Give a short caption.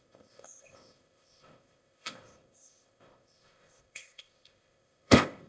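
A new piston being tapped down through a ring compressor into its cylinder liner in a Mitsubishi Fuso 6D14 diesel.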